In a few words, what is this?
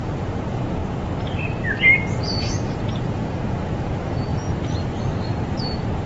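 bird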